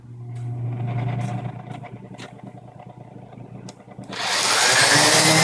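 A dust exhaust fan starts up and runs with a steady low hum, with a few light knocks. About four seconds in, a DeWalt random orbit palm sander switches on, its whine rising as it spins up, and it runs much louder, sanding the wood.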